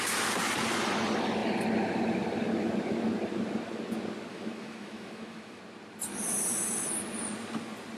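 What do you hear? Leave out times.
Steady mechanical hum of a walk-in cool room's refrigeration.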